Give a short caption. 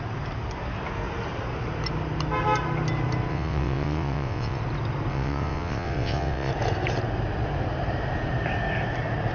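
Busy street traffic: engines running close by.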